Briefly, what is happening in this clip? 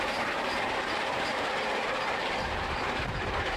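Peppercorn A1 Pacific steam locomotive 60163 Tornado, a three-cylinder engine, working hard with a rapid chuffing exhaust as it hauls its train up the grade.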